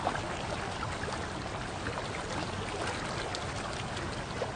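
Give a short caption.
Waterfall: an even, steady rush of falling water, with many small splashes heard through it.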